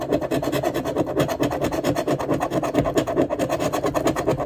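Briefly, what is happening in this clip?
A coin scratching the coating off a scratch-off lottery ticket in rapid back-and-forth strokes.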